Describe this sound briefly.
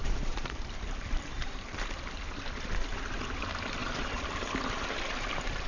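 Single-wheel hiking cart rolling over a rocky trail and a wooden plank footbridge, its frame and mounted camera rattling with scattered knocks and a low rumble.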